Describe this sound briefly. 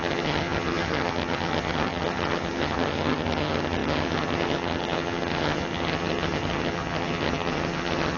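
Freight train of covered hopper wagons rolling past at close range, with a steady noise of wheels on rail.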